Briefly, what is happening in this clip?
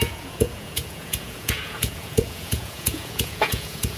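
A pestle pounding inside a metal tin used as a mortar, giving sharp knocks against the tin.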